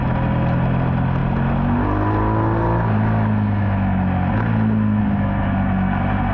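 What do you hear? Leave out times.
Middleweight superbike engine at racing speed. The revs climb in quick steps with a drop at each upshift.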